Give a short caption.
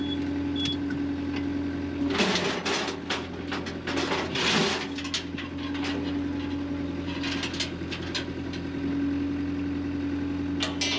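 An engine idling steadily, with a constant hum and low rumble.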